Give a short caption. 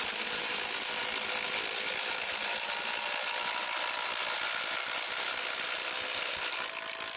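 Two cordless impact drivers, a Kobalt X.T.R. 24V and a Makita 18V, hammering together under load as they drive 6-inch TimberLOK screws into stacked 6x6 timbers: a loud, continuous rapid rattle of impacts.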